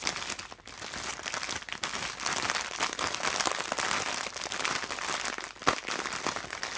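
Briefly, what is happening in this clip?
Snack packaging crinkling and rustling in the hands as someone works at getting it open.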